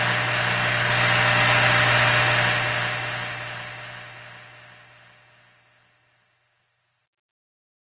Suspense metallic sound
creepy, Suspense-metalic-sound, suspense, haunted, thrill, terror